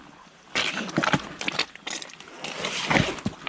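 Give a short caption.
Rubber boots stepping through thick, sticky clay mud: irregular wet squelches and sucking noises as each boot sinks in and pulls free.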